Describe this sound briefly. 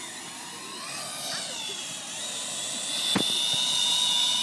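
Parrot AR.Drone 1.0 quadcopter in flight, its motors and propellers giving a steady high whine that wavers a little in pitch.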